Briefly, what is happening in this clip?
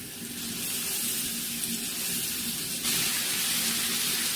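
Mackerel steaks frying in hot turmeric-spiced oil in a nonstick pan.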